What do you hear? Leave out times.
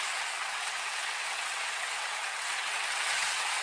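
Pumpkin shoots and leaves sizzling in a hot wok, a steady hiss as a wooden spatula stirs and tosses them, with a few sharp clicks of the spatula against the pan.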